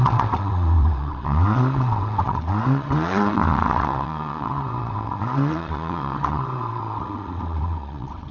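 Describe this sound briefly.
2024 Porsche Macan's turbocharged 2.0-litre four-cylinder engine heard at the dual exhaust tips.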